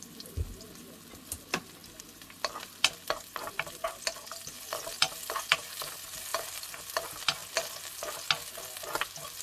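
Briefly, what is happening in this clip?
Garlic cloves frying in oil in a nonstick pan, a steady sizzle with many sharp crackling pops, stirred now and then with a wooden spoon.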